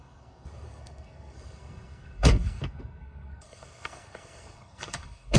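A Tesla Model 3 door shutting with a loud, deep thud about two and a half seconds in, amid low handling rumble. A few light clicks follow, then a second thump at the very end.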